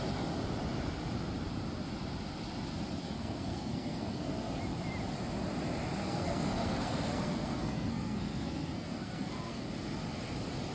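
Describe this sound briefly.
Surf breaking on a sandy beach, a steady rush that swells louder as bigger waves break, with wind buffeting the microphone.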